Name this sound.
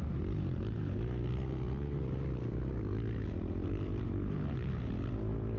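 dirt bike engine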